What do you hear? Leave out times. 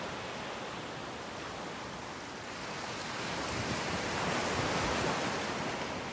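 Ocean surf.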